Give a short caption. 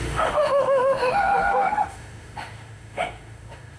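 Small dog making a drawn-out, wavering whine, the loudest sound.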